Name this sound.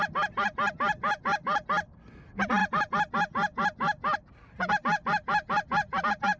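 goose call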